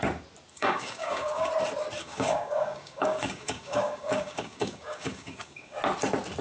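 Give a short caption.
A large kitchen knife rapidly chopping and mincing raw chicken on a wooden log chopping board, fast sharp knocks of the blade on the wood.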